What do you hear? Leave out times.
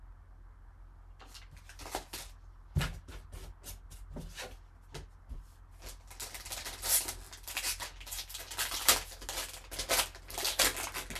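Foil card-pack wrapper being torn open and crinkled by gloved hands.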